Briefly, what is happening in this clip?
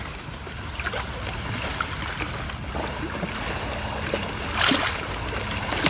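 Lake water lapping against the shore as a faint, steady wash, with scattered light clicks and ticks.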